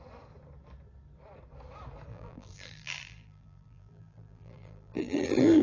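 A person sneezing once, loudly, near the end; the sneeze's pitch falls. A short, hissy burst of breath comes about three seconds in.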